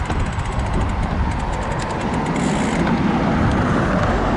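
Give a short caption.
Wind rushing over the microphone of a handlebar-mounted camera on a moving road bicycle, mixed with road traffic.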